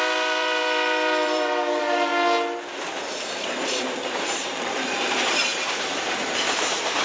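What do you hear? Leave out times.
A freight locomotive's multi-tone air horn sounds a long, long, short, long pattern, the standard grade-crossing signal, as the train approaches.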